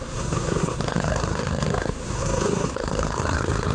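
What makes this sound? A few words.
cat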